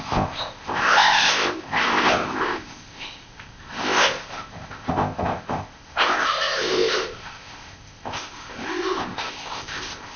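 Zipper on a Lorelli San Remo travel-cot playpen's fabric sides being pulled around the frame in several separate strokes of about a second each, with fabric rustling, as the first-level fabric is closed up; a velcro tab is fastened as well.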